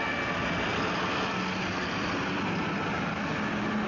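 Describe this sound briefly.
Several German two-tone fire engine sirens (Martinshorn) sounding at once at different pitches, each switching back and forth between two notes.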